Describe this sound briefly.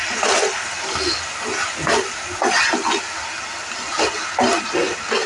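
Spatula stirring chunks of cauliflower, potato and radish through masala in a kadai: about six short scraping strokes at irregular intervals, over a faint steady sizzle from the frying.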